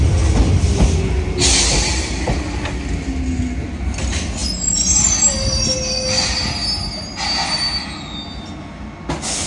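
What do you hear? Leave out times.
Enshu Railway 1000-series electric train (unit 1001F) pulling into a station: the wheels click over rail joints as it passes, and a whine falls steadily in pitch as it slows.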